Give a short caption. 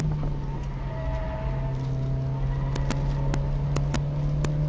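Mazda MX-5 NA 1.8's four-cylinder engine pulling hard on track, heard from inside the cabin.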